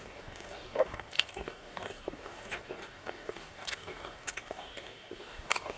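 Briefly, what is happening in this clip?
Close-miked chewing and crunching of crisp fried food (fried fish and pakoda), with irregular sharp crunches throughout and the soft squish of fingers mixing watery rice.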